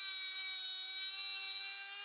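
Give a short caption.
Electric angle grinder spinning up to a steady high whine, its pitch sagging briefly as it bites into metal clamped in a vise.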